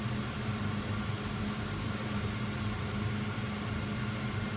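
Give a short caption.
Potatoes frying in a shallow layer of oil: a faint steady sizzle under a steady low hum.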